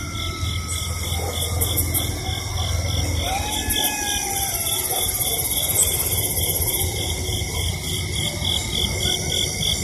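Night insects chirping in a steady pulse, about three chirps a second, with faint coyote howls gliding up and down in pitch behind them.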